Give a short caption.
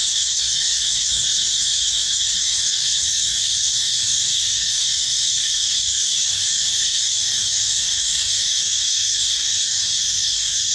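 Dense chorus of insects.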